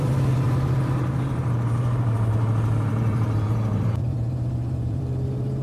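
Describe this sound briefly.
Steady low drone of a Ford pickup truck's engine and road noise heard from inside the cab while cruising on a highway. The drone drops in pitch in a few sudden steps.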